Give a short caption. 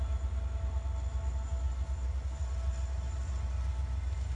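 Two Norfolk Southern diesel-electric locomotives, an EMD SD70ACe leading a GE AC44C6M, pass with a heavy low rumble and a drawn-out whine that slowly drops in pitch.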